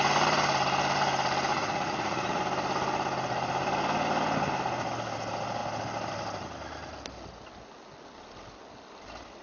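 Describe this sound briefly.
1977 Ford F-150 4x4 pickup's engine revving up hard and held at high revs while the truck bogs through deep snow.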